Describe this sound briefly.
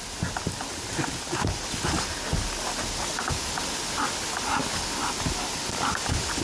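Irregular soft thumps and rustles of footsteps on grass as a dog runs about with a ball in its mouth.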